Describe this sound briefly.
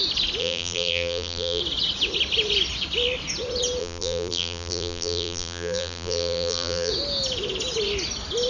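Garden birdsong.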